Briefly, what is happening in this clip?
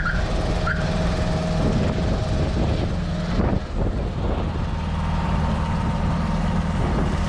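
An engine running steadily.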